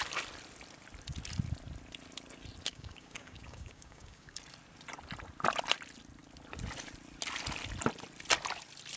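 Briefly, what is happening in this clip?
Hands and bare feet working through wet, soupy mud: irregular squelches, splats and sloshes as the mud is groped and stirred.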